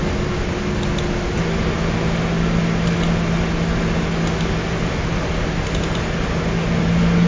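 Computer mouse buttons clicking several times, mostly in quick pairs, over a steady low hum.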